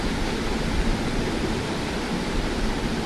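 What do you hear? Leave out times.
Steady background hiss with a faint low hum, broken by a few soft taps.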